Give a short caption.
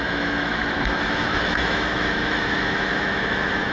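Quad bike (ATV) engine running while riding, its pitch climbing as it accelerates.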